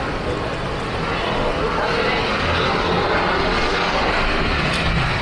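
City street traffic noise, with a car driving past: its engine and tyre noise build from about one and a half seconds in and are loudest about two-thirds of the way through.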